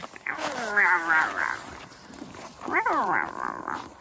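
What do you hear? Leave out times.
Pomeranian puppy vocalising in play.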